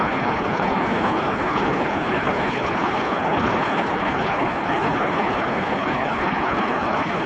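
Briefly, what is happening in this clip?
High-speed electric trains running along a viaduct.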